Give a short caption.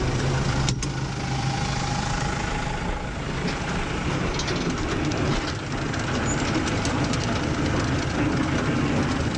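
New Holland T4.75 tractor's diesel engine running steadily under load while pulling a loader wagon that picks up hay, with the clatter of the machinery mixed in. The sound changes abruptly a few times.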